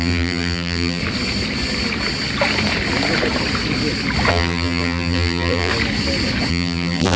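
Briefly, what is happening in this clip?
Swimming-pool water running and lapping steadily, with short faint voice sounds.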